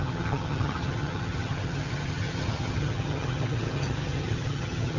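Steady whir of a model train locomotive's small electric motor running on the track, with a faint click about four seconds in.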